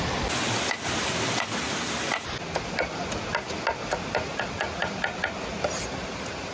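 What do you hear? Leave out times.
A cleaver chopping a red onion on a wooden cutting board: sharp knocks of the blade on the wood, a few spaced strokes.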